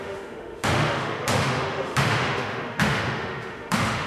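Basketball dribbled on a hardwood gym floor: five bounces about two-thirds of a second apart, each a sharp thud with a short echo in the hall.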